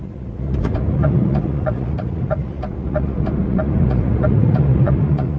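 A truck's turn-signal indicator ticking evenly, about three ticks a second, in the cab while the truck's engine pulls away from a junction for a left turn. The engine rumble grows louder about half a second in.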